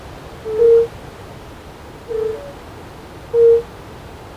A couple or more fire-bellied toads (Bombina bombina) singing during a windy day. Recorded with Olympus LS-10.